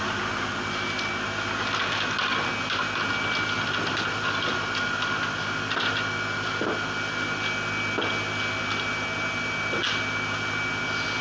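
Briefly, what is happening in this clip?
Twelve-blade multi-rip circular saw machine running with a steady whine and the rush of its dust extraction.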